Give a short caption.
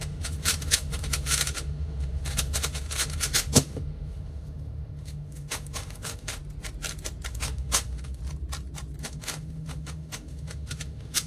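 QiYi MP magnetic 3x3 speedcube being turned fast by hand: rapid runs of plastic clicks as the layers snap into place under the magnets.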